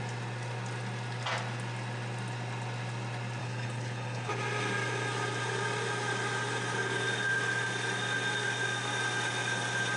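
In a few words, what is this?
welder and band saw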